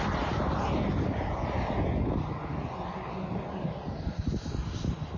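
Turbine engine of a large 1:4-scale RC F-16 model jet: a broad rushing jet noise that fades steadily as the jet comes in low to land. A thin, high, steady whine comes through in the last couple of seconds.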